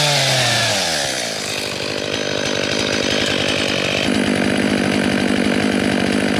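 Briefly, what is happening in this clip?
Gas chainsaw cutting through a log at full throttle.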